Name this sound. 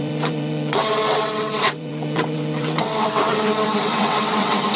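air shears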